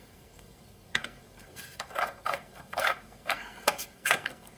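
A run of irregular plastic clicks and rattles, eight or nine over a few seconds, as the 3D-printed PLA RC snowmobile model is handled and shifted on the workbench.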